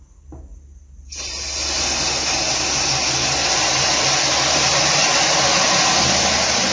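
Shower head turned on about a second in, water spraying in a steady hiss that eases off near the end, over a low hum.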